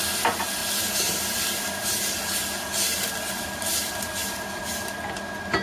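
Hot pot of sautéed meat, onions and carrots hissing and sizzling where water has just been poured in, with a wooden spoon stirring through it. One sharp knock of the spoon about half a second in, and the hiss eases slightly toward the end.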